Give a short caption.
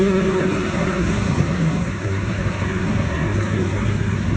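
John Deere 7280R tractor's six-cylinder diesel engine working steadily under load as it pulls a laser-controlled levelling box through loose soil.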